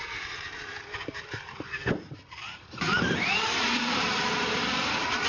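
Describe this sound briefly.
Motor of a Grave Digger-styled R/C monster truck whining up and down in pitch as the throttle is worked hard, with short knocks as the truck lands and tumbles on dirt. The sound cuts off abruptly a few times.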